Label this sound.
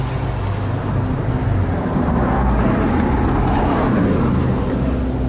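diesel engine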